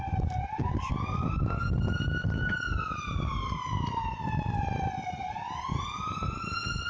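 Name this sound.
siren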